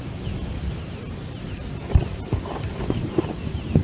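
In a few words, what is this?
baby birds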